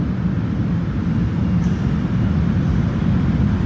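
Low, steady rumble of a subway train in the tunnel, slowly growing louder.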